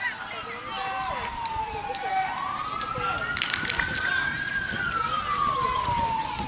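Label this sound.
whistle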